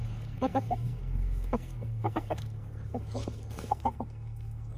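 Backyard hens clucking in short, low calls, often two or three in quick succession, while pecking at food, over a steady low background hum.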